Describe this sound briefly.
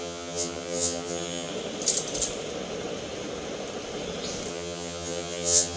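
Bangles clinking on a wrist as a hand squeezes wood apple pulp in a glass bowl. They come in a few short bright jingles.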